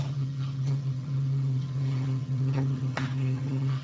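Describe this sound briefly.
A steady low hum that slowly fades.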